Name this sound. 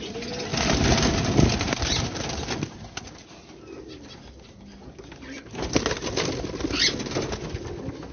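cage birds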